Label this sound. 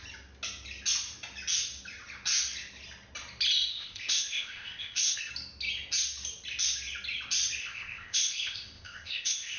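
budgerigar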